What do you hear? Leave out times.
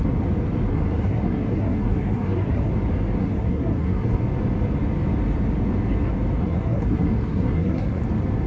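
Cabin noise of an Airbus A320-214 with CFM56 engines on final approach: a steady rumble with faint engine tones.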